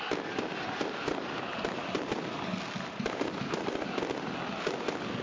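Fireworks going off: many sharp bangs and crackles in quick, irregular succession over a continuous crackling noise.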